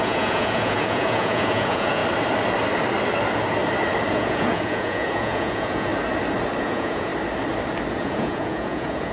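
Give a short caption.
Electric commuter train, a JR East E531 series, running along curved track, its wheels squealing high-pitched on and off over the steady rumble of the cars.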